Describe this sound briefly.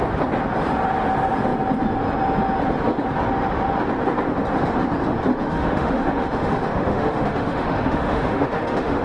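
Tobu 30000 series electric train running, heard on board.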